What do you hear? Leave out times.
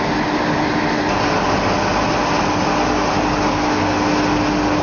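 Machinery of a stalk and straw pellet production line running: a steady mechanical drone with a strong, even hum.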